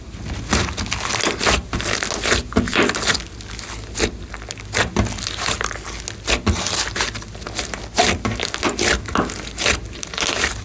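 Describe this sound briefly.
Hands squeezing and stretching a thick foam-bead slime, giving fast sticky crackling and popping.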